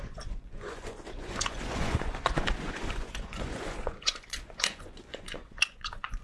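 Close-up mouth sounds of someone eating spicy cooked sea snails: sucking the meat from the shells and chewing it, with wet smacking and many short, sharp clicks.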